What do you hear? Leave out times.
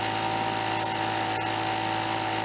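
Vintage two-stroke outboard motor running under way at steady power.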